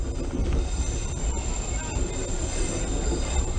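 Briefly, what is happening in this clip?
Passenger train rolling through a curve, heard from inside a coach at the window.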